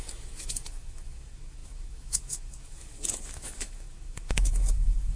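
Small plastic clicks and taps of a car alarm key tag being handled as its battery is fitted back in. A low rumble sets in about four and a half seconds in.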